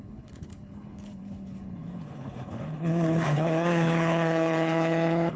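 Renault Clio rally car on a gravel stage, its engine faint in the distance at first, then loud and close from about two and a half seconds in. The engine is held at high revs, with tyre noise on the gravel, and there is a brief lift and gear change near the end.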